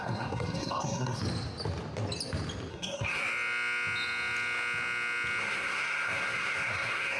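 Basketball bouncing and shoes squeaking on a hardwood gym floor among players' voices. About three seconds in, the scoreboard horn sounds one long, steady blast: the end-of-game buzzer as the clock hits 0.0.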